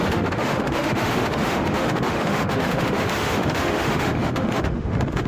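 Wind buffeting the microphone over the steady running noise of an express passenger train, recorded from aboard the moving train. The wind eases briefly about five seconds in.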